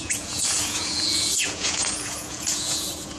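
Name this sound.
monkey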